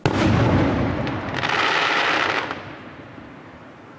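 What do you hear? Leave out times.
Fireworks display: a few single shell bursts, each with a long echoing tail.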